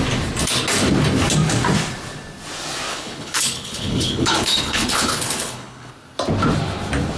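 Elevator car's collapsible metal bar gate being slid along, with a series of metal clanks and rattles. A brief lull, then a sudden clunk about six seconds in.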